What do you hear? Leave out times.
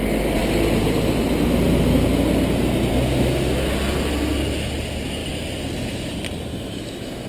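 Steady hiss of tyres on wet pavement, riding beside a rain-wet road with traffic.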